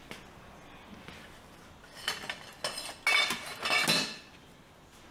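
Steel water-pipe stand and bar of a homemade cable roller clanking as it is set up with a cable reel on it: a handful of sharp metallic knocks with a short ring, the loudest about three and four seconds in.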